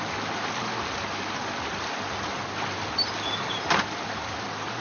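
Hot tub's bubble jets running, the water churning and fizzing steadily over a low hum. A single sharp click comes about four seconds in.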